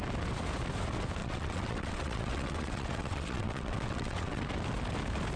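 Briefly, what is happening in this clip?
Exterior drive-by noise of a 2012 Fiat 500 Abarth at speed, heard from a mount beside the front wheel: heavy wind buffeting on the microphone over tyre roar on asphalt.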